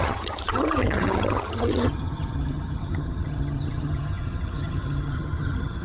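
Kayak paddle strokes dipping and splashing in the water, with small knocks. From about one and a half seconds in, a steady low rumble.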